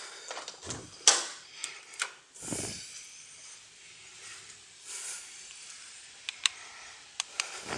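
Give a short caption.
Footsteps and handheld-camera handling noise: scattered sharp clicks and a few dull thumps, with no speech.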